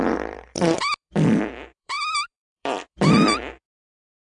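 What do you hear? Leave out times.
A string of about seven loud farts from a pit bull. The first two are long and low, and the later ones are shorter and squeakier, with a pitch that wavers up and down.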